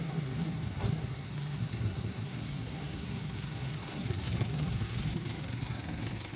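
Steady street traffic noise, dominated by the low hum of a vehicle engine running.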